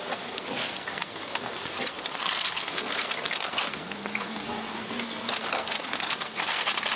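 Seed hotteok (Korean filled pancakes) frying in a large pan of hot oil: a loud, steady sizzle, with scattered small clicks of the metal press and tongs.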